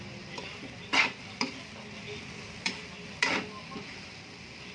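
A spatula stirring and tossing fried noodles and mung bean sprouts in a metal wok over a steady sizzle, with four sharp scrapes against the pan.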